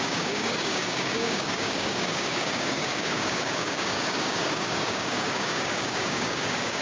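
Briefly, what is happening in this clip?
Waterfall rushing steadily as water cascades over boulders into a rocky pool.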